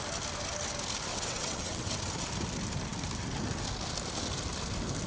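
Motor vehicle engines running amid steady road noise, a little louder about halfway through.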